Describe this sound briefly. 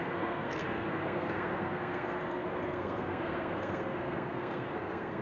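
Airbus A380's four Rolls-Royce Trent 900 turbofans running at low thrust as the airliner taxis past: a steady jet roar with a held hum, slowly growing a little fainter.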